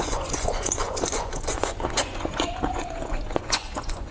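Close-miked chewing and wet mouth sounds of someone eating: many short, irregular smacks and clicks.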